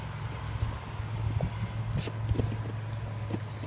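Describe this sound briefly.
A litter of nearly eight-week-old puppies eating from stainless steel bowls: irregular small clicks, knocks and crunches of muzzles and teeth against food and metal, over a steady low hum.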